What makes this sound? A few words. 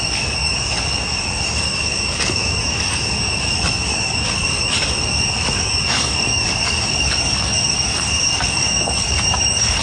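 cicada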